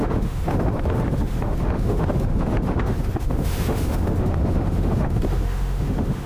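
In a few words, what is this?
wind and waves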